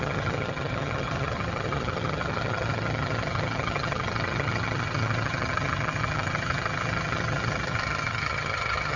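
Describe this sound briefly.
Fendt Farmer 208F tractor's diesel engine idling steadily.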